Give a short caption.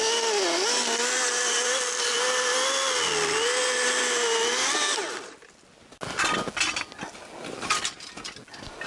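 Greenworks battery chainsaw cutting through a log: a high motor whine whose pitch sags several times as the chain bites.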